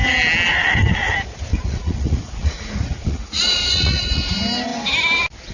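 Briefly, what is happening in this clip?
Sheep bleating.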